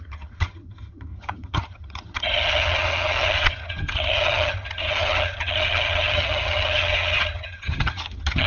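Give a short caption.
Small hard-plastic toy weapon accessories clicking, knocking and scraping as they are handled in a cardboard box.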